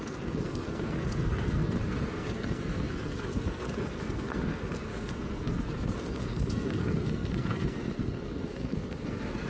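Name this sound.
wind noise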